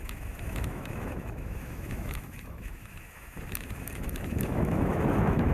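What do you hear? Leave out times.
Wind rushing over a helmet-mounted camera's microphone at skiing speed, mixed with skis hissing and scraping over hard-packed snow.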